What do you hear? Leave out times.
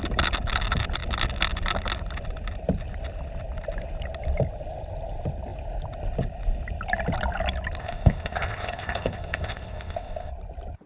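A camera plunged under the surface of a lake.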